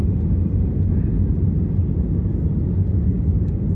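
Airbus A320 cabin noise heard from a window seat over the wing: a steady, low rumble of the engines and airframe while the aircraft is on the ground, not rising as it would on a takeoff run.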